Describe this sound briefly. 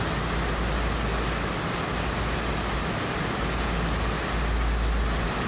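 Torrential rain pouring down, a steady loud hiss.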